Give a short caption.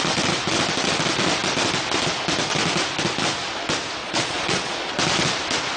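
Kerala temple-festival vedikkettu: a barrage of firecrackers going off in rapid succession.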